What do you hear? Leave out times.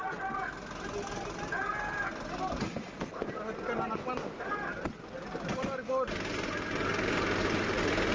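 Many people shouting at once, with a few sharp cracks among the voices.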